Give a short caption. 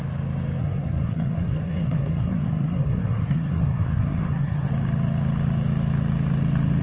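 Walker R21 ride-on mower running steadily while mowing.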